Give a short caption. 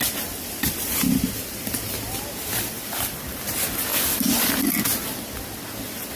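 Dry bamboo leaves and twigs rustling and crackling, irregularly, as someone moves and works through a bamboo thicket, with a few sharper snaps.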